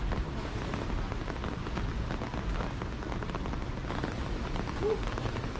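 Heavy rain falling steadily, a dense even hiss of drops hitting surfaces.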